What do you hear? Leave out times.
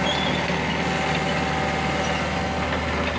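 Kubota KX91-2 mini excavator's diesel engine running at a steady drone, with sharp scrapes and knocks from time to time as the bucket works through pit gravel.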